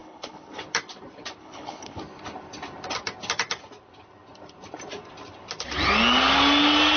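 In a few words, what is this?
angle grinder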